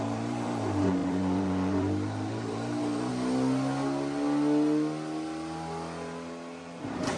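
A tuned Hyundai Genesis Coupe's 2.0-litre turbocharged four-cylinder is revving hard on a chassis dyno. Its pitch drops briefly about a second in, as at a gear change, then climbs steadily until it lets off about five seconds in. Near the end there is a rapid crackle.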